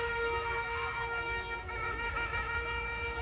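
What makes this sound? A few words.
horn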